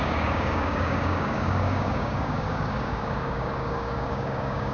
Rue de Bourbuel, Niévroz, France - Square ambience
Cars, a few birds, a cock.
Tech Note : Sony PCM-M10 internal microphones.
France métropolitaine, France, 22 July 2022